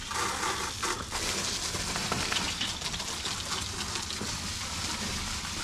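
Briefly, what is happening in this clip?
Garden hose nozzle spraying water onto a dual-sport motorcycle: a few knocks and clicks.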